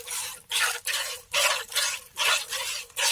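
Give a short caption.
Hand-milking a cow.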